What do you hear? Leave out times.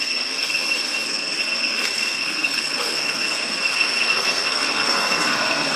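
Insects droning steadily at one high pitch.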